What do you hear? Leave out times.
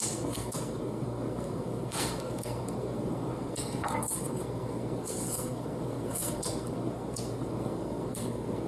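Boiled blue crab and shrimp shells being cracked and picked apart by hand: a dozen or so sharp clicks and snaps at irregular intervals, over a steady low hum.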